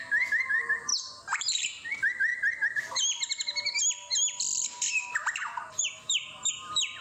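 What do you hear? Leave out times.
White-rumped shama (murai batu) singing continuously: a varied run of loud whistled phrases, rapid trills and sharp chips, with hardly a pause.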